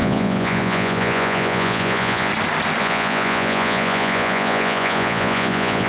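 Audience applauding steadily as a live dance number ends, with the band's last notes fading out about half a second in.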